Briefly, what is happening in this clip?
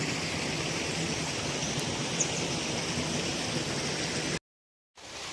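A small mountain stream running over rocks, a steady wash of water.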